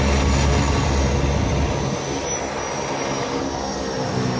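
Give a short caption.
Twin-engine turboprop seaplane taking off.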